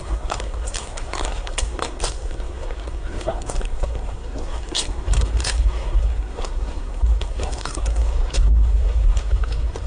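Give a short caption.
A person biting and chewing food close to the microphone: many short crunching clicks.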